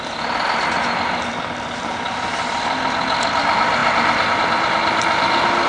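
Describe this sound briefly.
Volvo D13 diesel engine of a Prevost H3-45 motor coach, driving through an Allison B500R6 automatic transmission, pulling away from a stop and accelerating past.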